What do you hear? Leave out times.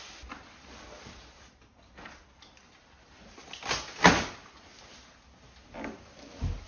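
Scattered knocks and thumps of heavy couch sections being carried in and set down on the floor.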